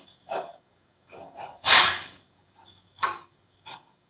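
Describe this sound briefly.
Steel workpiece being handled and seated in a milling-machine vise: scattered light clinks, taps and short metal-on-metal scrapes.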